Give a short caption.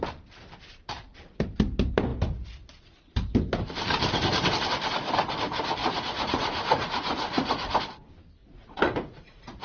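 Metal straightedge dragged back and forth over a damp screed mix along wooden guide rails, levelling the mortar bed: a steady gritty scraping and rasping.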